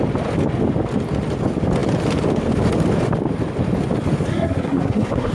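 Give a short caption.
Steady running noise of a moving vehicle, with wind buffeting the microphone through an open window and frequent small rattles and knocks.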